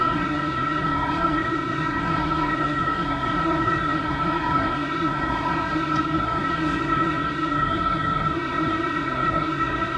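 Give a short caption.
Monarch 10EE lathe running with a steady machine whine while a knurling tool rolls a diamond knurl into an aluminum knob blank.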